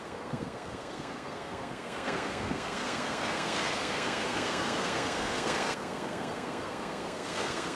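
A steady rush of surf and wind noise with no distinct events. It swells about two seconds in, drops back around six seconds, and builds again about a second and a half later.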